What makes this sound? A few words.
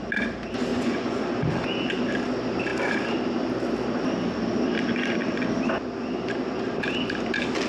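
utensils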